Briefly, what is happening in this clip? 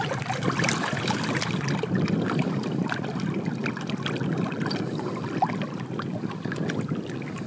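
Steady trickling and lapping of shallow lake water, with faint scattered ticks.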